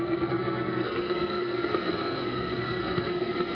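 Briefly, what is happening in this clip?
Kawasaki ZZR1400's inline-four engine running at steady cruising revs.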